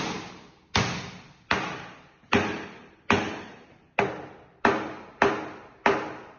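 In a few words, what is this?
glass impact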